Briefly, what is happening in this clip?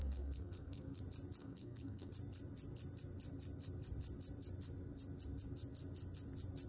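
A cricket chirping, a steady run of short, high chirps in quick succession.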